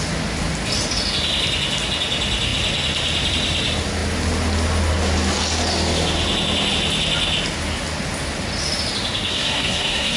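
Kapas tembak bulbul singing: three long phrases, each opening with a quick falling whistle and running into a fast, rapid-fire trill of two to three seconds, over a low steady rumble.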